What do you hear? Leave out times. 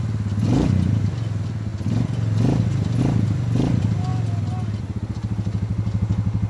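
A four-wheeler's (ATV's) engine running with a steady low drone, rising and falling a little with the throttle, with a few clunks, while the quad sits stuck in a mud rut.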